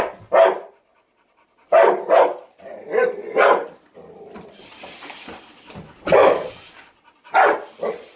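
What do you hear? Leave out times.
Pit bull barking repeatedly at a remote-control toy backhoe, in runs of two to four barks with short pauses between.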